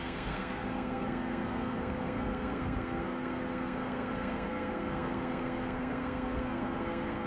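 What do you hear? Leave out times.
A New York City subway train pulling into the station and stopping.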